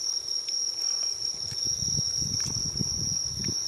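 Crickets trilling in one steady, unbroken high-pitched tone. From about halfway in come soft, irregular low smacking noises close by as a cat licks paste treat from a squeezed tube.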